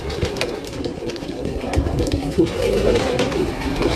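Caged pigeons cooing, low and wavering, with a few faint clicks.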